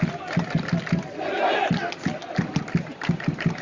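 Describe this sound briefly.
Football crowd shouting and calling out.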